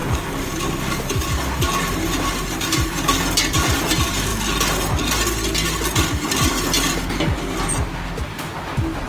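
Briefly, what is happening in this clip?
Wire whisk stirring brown sugar into coffee in a stainless-steel pot, swishing through the liquid and clicking against the metal sides.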